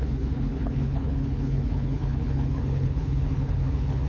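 Rescue boat's engine running steadily under way, a constant low drone heard from inside the boat's cabin.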